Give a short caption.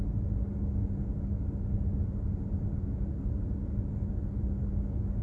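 Steady low rumble of a container ship under way, with a constant droning hum from its machinery and no change in pitch or level.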